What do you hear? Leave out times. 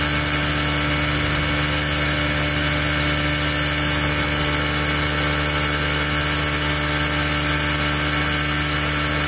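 Steady low electrical hum, like mains hum picked up by the recording, with a constant hiss over it.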